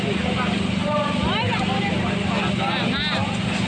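Indistinct voices of people talking close by, in short intermittent snatches, over a steady low hum.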